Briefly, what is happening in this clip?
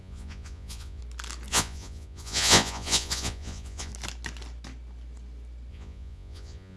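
Foil booster-pack wrapper of the Digimon Card Game crinkling as it is handled.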